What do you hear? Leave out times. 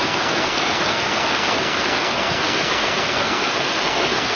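Creek water rushing steadily, an even, unchanging rush of flowing water.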